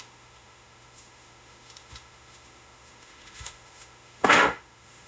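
Small cutters clipping the metal parts inside a dismantled vacuum tube: two faint clicks, then one loud short crack near the end.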